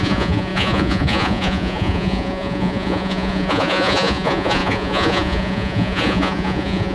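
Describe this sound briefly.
Komatsu PC45 mini excavator's diesel engine running steadily under hydraulic load, its note rising and falling as the boom and bucket work. Repeated clanks and knocks of the bucket digging into the soil run through it.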